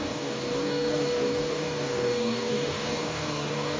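Upright vacuum cleaner running steadily: an even rush of air with a steady motor hum and a faint high whine.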